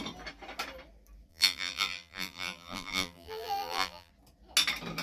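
Dishes and plates clattering and clinking as they are set into a dishwasher's racks, in several separate bursts, the loudest near the end.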